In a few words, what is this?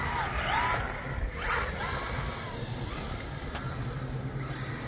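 RC car motor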